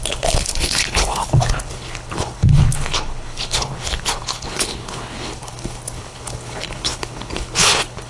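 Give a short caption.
A person biting and chewing plain fried chicken with a thin coating, close to the microphone: crisp crunches of the crust and chewing.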